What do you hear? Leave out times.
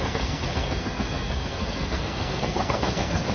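CSX freight train passing.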